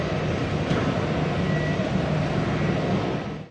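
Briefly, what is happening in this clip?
Airbus A320's CFM56-5B jet engines running at taxi idle: a steady rumble with a faint high whine.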